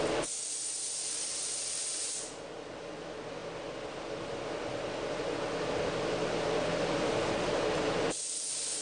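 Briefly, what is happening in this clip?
Gravity-feed paint spray gun spraying base coat onto a car's hood.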